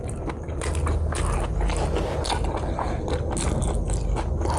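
A person biting and chewing a soft tortilla, a rapid, irregular run of small mouth clicks and smacks.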